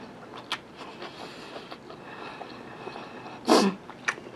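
Close-miked chewing of a mouthful of food, with sharp wet mouth clicks and smacks. A short grunt-like throat sound comes a little before the end.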